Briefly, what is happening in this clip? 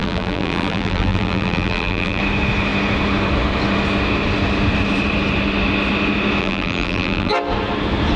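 Freight train hauled by twin VL-class diesel locomotives passing at speed, the engines running with a steady low hum and the loaded wagons rolling and rattling along the track.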